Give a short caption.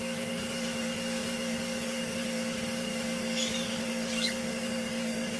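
The freshly rebuilt boxer engine of a Subaru Legacy GT-B runs steadily.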